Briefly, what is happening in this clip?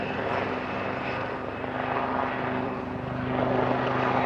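Lynx-family naval helicopter in display flight.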